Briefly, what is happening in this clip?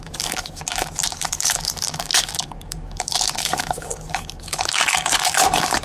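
Gold foil wrapper of a Panini Gold Standard football card pack being torn open and crinkled by hand.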